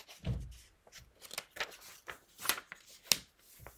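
Pages of a paperback picture book being turned and handled: a run of papery rustles and a few sharp flicks, with a low thump about half a second in.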